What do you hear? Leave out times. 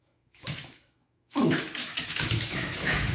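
Small dog barking in short bouts.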